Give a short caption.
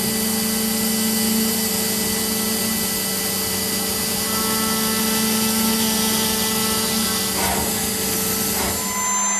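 Laguna SmartShop 3 CNC router's 12 HP spindle running and milling, with a steady whine over cutting noise. First it cuts a black sheet stock.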